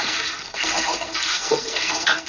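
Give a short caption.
Cow being milked by hand.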